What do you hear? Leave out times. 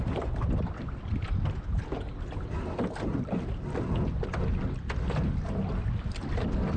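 Wind buffeting the microphone in a steady low rumble, with water slapping against a boat hull in many short knocks.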